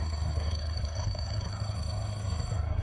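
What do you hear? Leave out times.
Train approaching on the line: a loud, steady rumble that grows a little louder.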